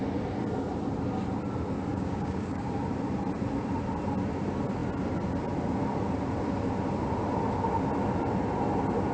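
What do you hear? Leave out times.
Steady running noise inside a crowded light-rail train car in motion, with a faint whine above the rumble.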